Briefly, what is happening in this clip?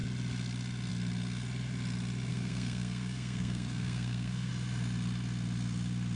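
John Deere 5065E tractor's diesel engine running steadily with a low drone while it works a field.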